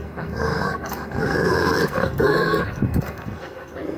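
Kangal shepherd dog growling in three drawn-out stretches, followed about three seconds in by a couple of short, sharp sounds.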